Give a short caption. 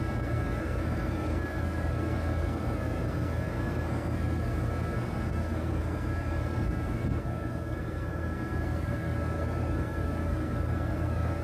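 Outdoor air-conditioning condenser unit with its condenser fan motor running, a steady hum, while the compressor is not running and the system is not cooling.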